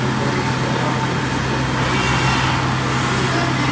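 1999 HAAS VF-4 vertical machining center running under power with its spindle turning, a steady low machine hum. A brief hiss swells up about halfway through.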